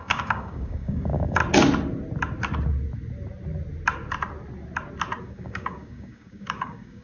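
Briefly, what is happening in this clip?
Akko 3098S mechanical keyboard keys clacking.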